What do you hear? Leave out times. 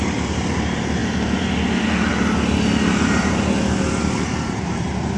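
Highway traffic with a diesel goods truck approaching.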